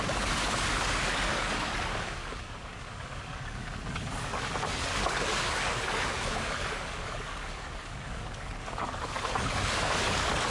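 Wind rushing over the microphone from a car driving with the window open, swelling and easing three times, over a steady low rumble of the car on a rough dirt road.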